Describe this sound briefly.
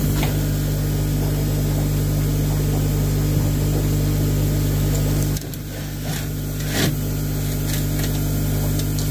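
Steady low electrical hum of running pond pump equipment, with a few faint knocks.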